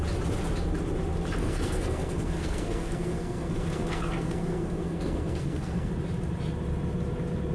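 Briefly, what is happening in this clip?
Scania K94IB coach heard from inside the passenger saloon: the rear engine running with the ZF automatic gearbox whining.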